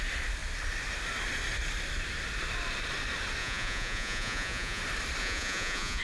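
Small surf waves washing steadily up a sandy beach, with a low rumble of wind on the microphone.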